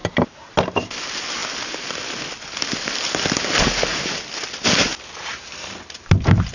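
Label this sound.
pouring sand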